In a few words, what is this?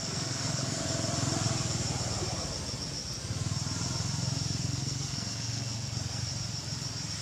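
insects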